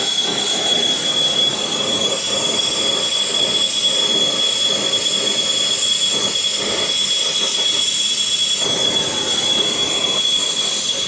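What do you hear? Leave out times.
Oxy-fuel brazing torch flame hissing steadily on a copper joint, with a smoke alarm's high, steady tone sounding over it, set off by the brazing.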